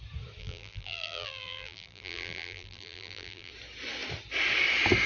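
A domestic cat meows once, about a second in, a single meow falling in pitch. Near the end comes a burst of rustling noise with a few bumps.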